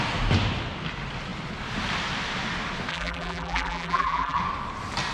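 Ice hockey game sounds in an indoor rink: skates scraping the ice and sharp clacks of sticks and puck, with a heavier thud about half a second in.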